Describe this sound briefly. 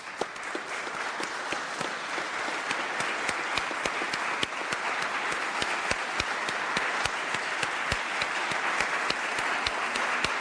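Audience applauding.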